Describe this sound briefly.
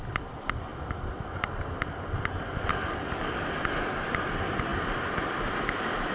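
Ocean surf washing on the beach, with wind buffeting the microphone.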